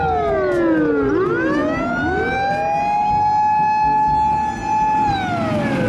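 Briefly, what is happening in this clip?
Japanese fire engine siren wailing.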